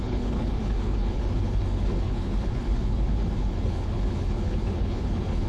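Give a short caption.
A car's engine and tyre noise heard from inside the cabin while driving at a steady speed: a constant low rumble with no sudden events.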